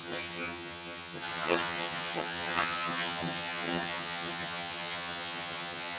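Water splashing and trickling around a small wooden rowboat as it is rowed, with a few short, sharp splashes and knocks scattered through, over a steady high-pitched tone.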